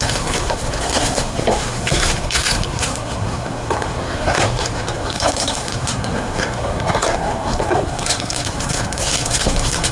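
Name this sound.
plastic wrapper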